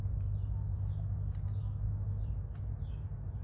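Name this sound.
bird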